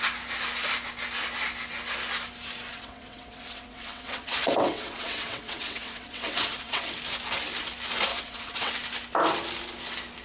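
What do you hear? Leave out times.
A rag rubbing boiled linseed oil into wooden saw handles, in quick repeated wiping strokes.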